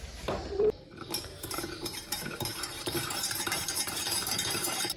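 Black coffee being stirred with a stick in an enamel mug: a quick, dense run of clinks and scrapes against the mug's sides for about four seconds, stopping abruptly near the end. A single sharp knock comes about half a second in, before the stirring.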